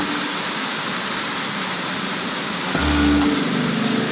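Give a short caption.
Industrial sewing machine stitching the edge of a knitted glove, its motor running in bursts.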